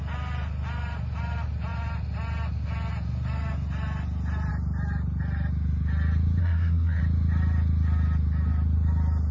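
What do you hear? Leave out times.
Small 4x4's engine running, a steady low hum, while the Suzuki Jimny sits stuck in deep snow on a winch line.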